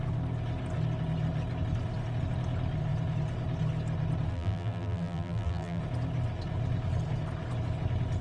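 Outboard motor running steadily at low trolling speed, pushing an aluminium tinny along, an even low hum with no change in pitch.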